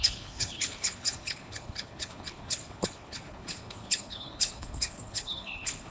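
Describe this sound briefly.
Great spotted woodpecker nestling begging from its nest hole with rapid, incessant sharp chirps.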